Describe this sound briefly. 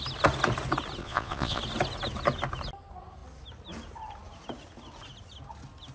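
Newly hatched chicks peeping: rapid, high, short chirps that slide downward, mixed with sharp clicks and rustles.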